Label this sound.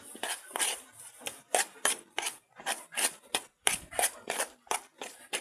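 spoon and pot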